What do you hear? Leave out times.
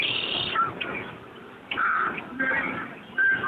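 Several birds calling over a lake in spring.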